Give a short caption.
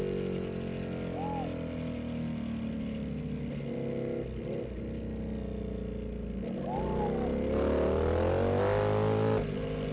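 Ducati Panigale V4 R's V4 engine under race load.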